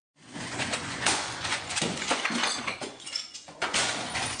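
A man in a rage smashing and knocking things about: a rapid, loud run of crashes and bangs, starting about half a second in after a moment of silence.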